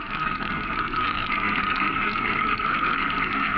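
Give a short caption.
ATV engine running steadily while riding over rough ground, heard from a camera mounted on the machine, with a steady high whine throughout.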